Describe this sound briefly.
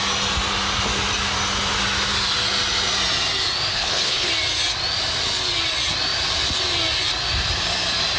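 Handheld angle grinder running, its abrasive wheel grinding the edges of steel knife blades. A steady high whine and grinding noise.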